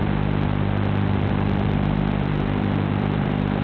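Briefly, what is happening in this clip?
Steady low buzz over loud hiss that holds the same pitch throughout, without the rising and falling whine that motors changing throttle would make. This is typical of noise on the audio channel of an analog FPV video link.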